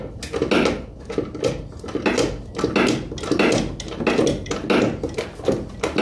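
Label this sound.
hand tools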